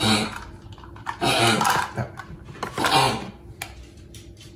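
A small dog barking three times, with light clicks of a wire whisk against a mixing bowl in between.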